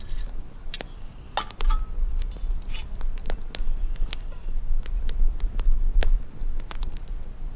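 Campfire crackling, with irregular sharp pops and snaps.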